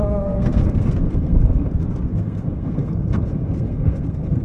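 Matterhorn Blitz roller coaster car running along its steel track, a steady low rumble with wind rushing over the action camera's microphone.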